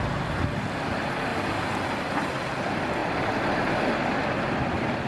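MAN refuse truck passing close on a wet road: its diesel engine running under low, steady bands, with tyres hissing through the surface water.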